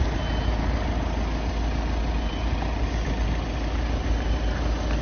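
An old Volvo truck's diesel engine idling with a steady low rumble.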